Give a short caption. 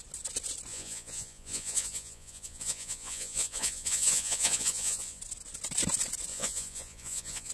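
Paper strips rustling and crinkling as they are lifted, folded back and laid down by hand, in irregular crisp bursts with occasional sharp taps.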